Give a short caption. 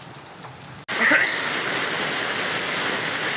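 Heavy rain pouring down on a flooded street, a steady dense hiss of downpour and splashing water.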